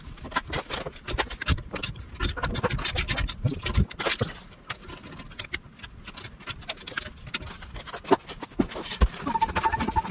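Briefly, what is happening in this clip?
Hand socket ratchet clicking as wheel lug bolts are run down.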